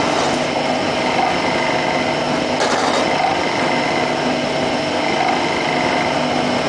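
Electric motor driving a small screw oil press through a worm-gear reducer, running with a steady hum while cold-pressing oil. A faint sound repeats about every two seconds, and there is a short, louder burst of noise about two and a half seconds in.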